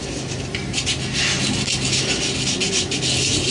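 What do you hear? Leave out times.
Sandpaper rubbed by hand over a small wooden Tau cross blank in quick back-and-forth strokes, smoothing and rounding its rough sawn edges.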